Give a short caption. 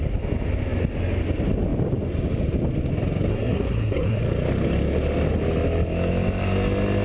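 Quadro 350D tilting three-wheel scooter's single-cylinder engine running under way uphill, its note rising and falling several times as the throttle is opened and eased, with wind noise on the microphone.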